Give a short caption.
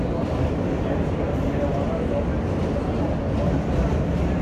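New York City subway train running on an elevated line, heard from inside the car: a steady rumble of wheels on the rails.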